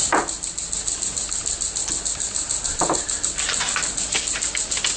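Light handling noises: a few short crinkles and soft knocks as a small plastic bag of kit parts and a paper instruction sheet are handled on a table, over a rapid, even, high-pitched ticking in the background.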